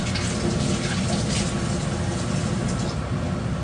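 Large stockpot of chicken soup (dak-baeksuk) at a rolling boil, bubbling steadily.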